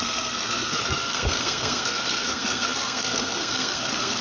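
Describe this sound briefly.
A toy car's small electric motor whirring steadily with a faint high whine.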